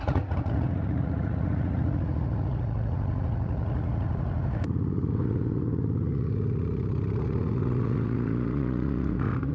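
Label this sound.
motorcycle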